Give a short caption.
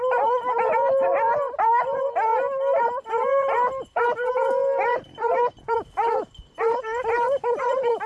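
A pack of beagles baying, several voices overlapping almost without pause as the hounds run a rabbit's scent trail.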